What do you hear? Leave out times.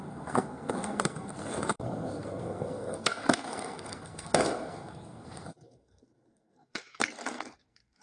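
Skateboard wheels rolling on a concrete sidewalk, a steady rumble broken by sharp clacks of the board's tail and wheels hitting the pavement.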